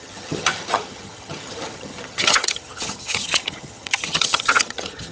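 Rustling and crinkling of a sheet of paper being handled on a table, in several short bursts with a few light clicks.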